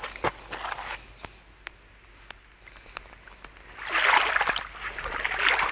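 Shallow stream water sloshing and splashing, with scattered small clicks and a louder burst of splashing about three and a half seconds in. The sound drops out briefly near the end and comes back as a louder steady hiss.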